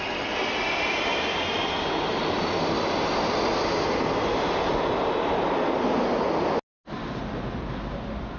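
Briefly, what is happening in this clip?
Electric train pulling away.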